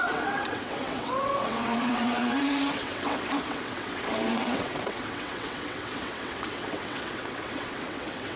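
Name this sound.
goose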